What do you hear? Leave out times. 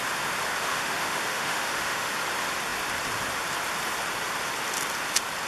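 Steady rain falling, an even hiss, with a few faint sharp clicks.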